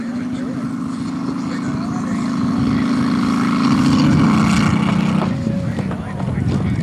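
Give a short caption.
Radial engine of a radio-controlled F6F Hellcat scale model running steadily and growing louder as the model rolls along the runway.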